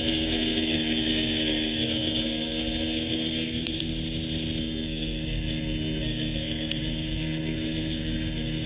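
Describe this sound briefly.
Small propeller plane's engine and propeller drone in flight, heard inside the cabin.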